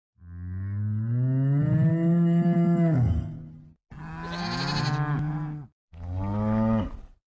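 Cattle mooing: three long, deep moos, each starting and stopping abruptly.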